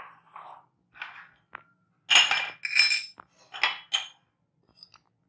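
A metal spoon clinking against a glass mixing bowl. Short scrapes and taps are followed by a few bright, ringing clinks, the loudest about two and a half seconds in.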